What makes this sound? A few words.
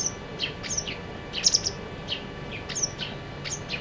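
bird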